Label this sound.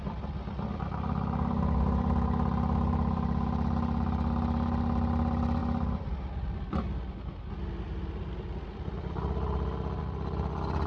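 motorcycle engine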